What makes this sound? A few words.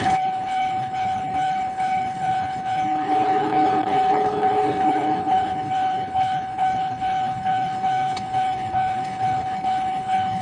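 crossing bell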